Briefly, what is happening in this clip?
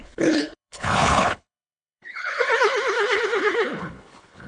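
Domestic pigs grunting and snuffling in a steady run of short grunts.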